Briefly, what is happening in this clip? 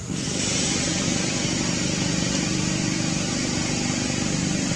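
Steady engine rumble of road traffic.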